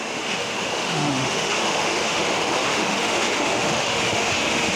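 Spring-fed stream rushing over rocks: a steady wash of water.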